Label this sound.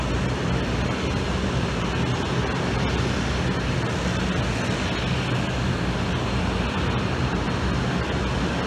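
airplane engine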